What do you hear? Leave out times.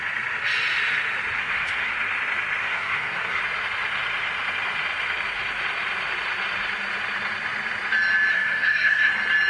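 Model hopper train rolling past on the layout track, its wheels giving a steady rolling rush.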